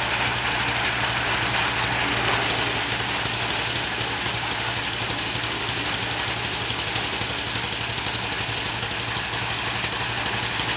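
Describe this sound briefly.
Motorized corn sheller running steadily under its small diesel engine: the steady engine drone with a dense rattling rush of corn going through the threshing drum and stripped cobs spilling out.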